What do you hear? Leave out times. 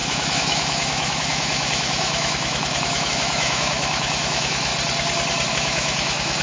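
Engine-driven homemade bandsaw sawmill running steadily.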